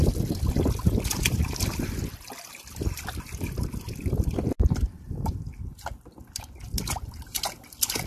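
Water splashing and trickling in a toddler's plastic water table as small hands slap and scoop it, with drips running off the toy's spout. At times wind buffets the microphone.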